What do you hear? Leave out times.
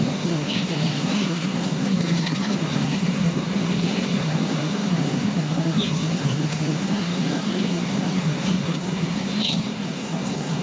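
Steady rain falling on leaves, with birds chirping in short, scattered calls throughout.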